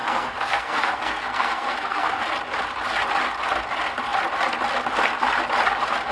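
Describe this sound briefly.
Gold-stripping solution sloshing and churning in a plastic bucket as a stainless steel mesh basket of scrap gold fingers and pins is jerked rapidly up and down in it, agitating the liquid so the gold strips faster.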